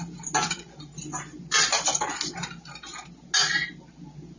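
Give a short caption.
Metal spoon scraping and clinking against a stainless steel kadai as ingredients are stirred while sautéing, in quick irregular strokes.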